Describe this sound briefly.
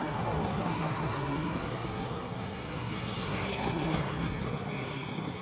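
Motor vehicle traffic.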